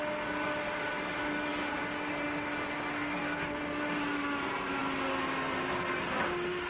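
Steam mill machinery running: a steady pitched whine with several tones over a hiss. The pitch sags slowly, then climbs back up near the end, with a brief knock.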